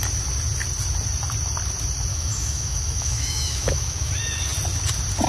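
Insects, crickets by the sound, chirring steadily at a high pitch over a constant low rumble. A few soft clicks and a brief low call come near the end.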